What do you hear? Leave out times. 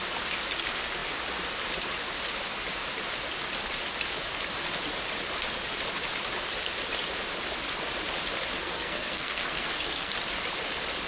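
Steady rain-like hiss with scattered faint ticks.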